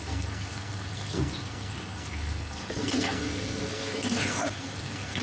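Sliced onions sizzling in butter in a black wok, stirred with a metal spatula that scrapes and knocks against the pan several times in the second half.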